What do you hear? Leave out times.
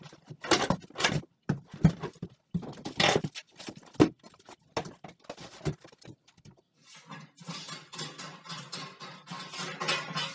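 Packaging around a solar pump controller being handled and pulled away.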